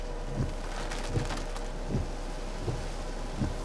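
Rain on a car, heard from inside the cabin over a steady low hum, with a low thump about every three-quarters of a second from the windshield wipers sweeping.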